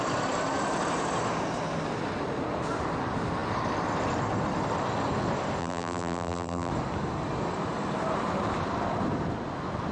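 Road traffic noise with motor vehicles passing, swelling and easing a little as they go by.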